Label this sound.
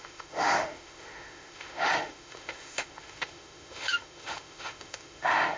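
breathing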